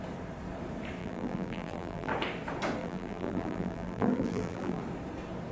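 Pool hall ambience: a handful of short, sharp clacks and knocks, several close together about halfway through, over a steady low background din of the room.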